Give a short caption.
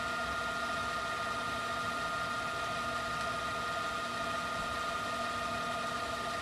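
LG V194H DVD/VCR combo's reel drive winding a T-120 VHS cassette at high speed, a steady mechanical whine over a noisy whir.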